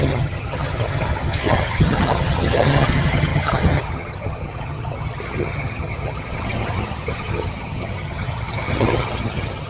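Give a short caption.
Small waves lapping and washing over sand and rocks at the edge of a calm bay, in soft irregular splashes.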